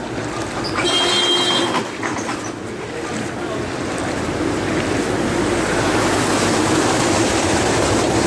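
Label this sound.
floodwater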